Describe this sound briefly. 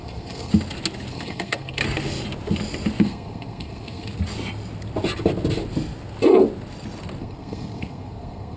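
Engine oil glugging out of a tipped 5-gallon plastic pail into a plastic funnel.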